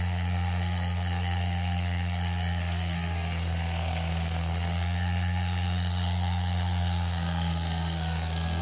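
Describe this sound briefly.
Spitfire's Rolls-Royce Merlin V12 engine running steadily at idle on the ground, its propeller turning.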